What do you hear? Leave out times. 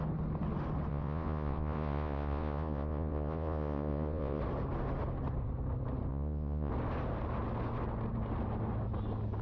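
Motorcycle engine running under way, its pitch rising gradually as it pulls through the gears, under a steady rush of wind and road noise on the helmet-mounted camera's microphone.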